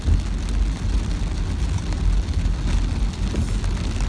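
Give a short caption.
Car cabin noise while driving on a wet road: a steady low rumble of engine and tyres, with faint scattered ticks of rain on the windscreen.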